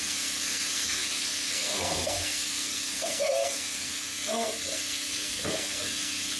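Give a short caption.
Chicken frying in hot oil in a frying pan, a steady sizzle, to seal the outside of the meat.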